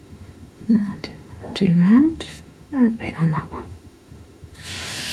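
A quiet voice murmuring without clear words in two short stretches, then a soft rustling hiss near the end.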